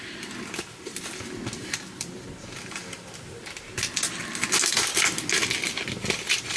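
Plastic packaging crinkling and clicking as it is handled. It is faint at first, then turns into a flurry of sharp crackles from about four seconds in.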